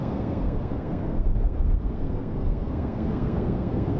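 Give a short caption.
Heavy surf breaking and rumbling in a steady wash, with gusts of wind buffeting the microphone.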